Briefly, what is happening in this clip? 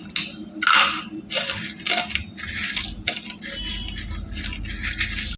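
Crunching and chewing of hard, chalky pieces of banslochan (tabasheer, bamboo silica), bite after bite at an uneven pace.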